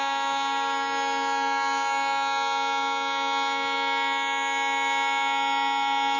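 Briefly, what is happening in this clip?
WDM-3D diesel locomotive's air horn: a few quick toots.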